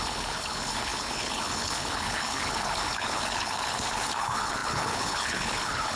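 Butter melting with sage leaves and garlic in a small steel saucepan, bubbling and foaming with a steady soft fizz and a few small pops.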